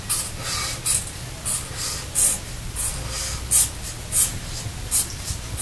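Felt-tip marker drawing short strokes on paper: faint, about ten strokes, a little over half a second apart.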